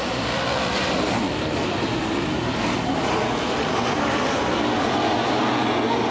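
Engines of several motocross sidecar outfits racing on a dirt track, their engines blending into one loud, continuous sound.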